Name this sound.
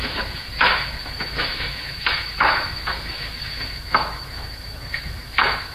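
clicks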